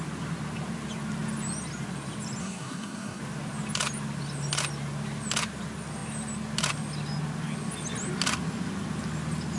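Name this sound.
outdoor ambience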